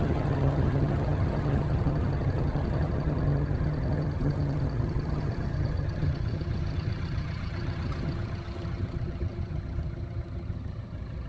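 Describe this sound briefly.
A car driving on a road: a steady low rumble of engine and tyre noise.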